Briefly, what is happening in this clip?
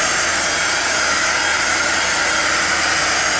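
Small handheld hair dryer running steadily on high, blowing air across wet acrylic paint: an even rush of air with a faint motor hum.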